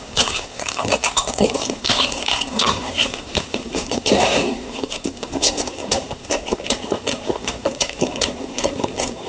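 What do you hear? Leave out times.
Close-miked biting and chewing of a Korean street toast with bacon: crisp crunches of the grilled bread and moist chewing, in a steady run of small crackles.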